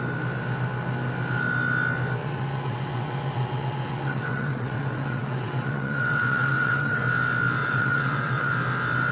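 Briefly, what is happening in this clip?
Bench grinder running with a wire wheel scrubbing carbon off a Mazda 13B rotary engine rotor. A steady motor hum sits under a high whine and a scratchy brushing noise.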